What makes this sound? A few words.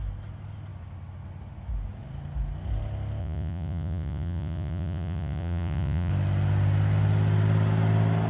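car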